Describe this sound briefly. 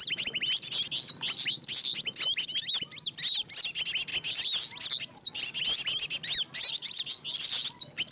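A green leafbird (cucak ijo) singing continuously: a loud, fast, unbroken stream of varied chirps and trills.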